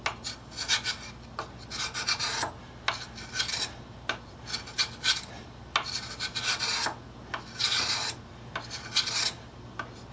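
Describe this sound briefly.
Stanley No. 151 spokeshave taking shavings off oak end grain, held at an angle so the blade slices.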